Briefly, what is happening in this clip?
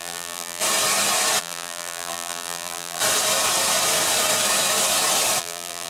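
Steam locomotive hissing steadily with escaping steam.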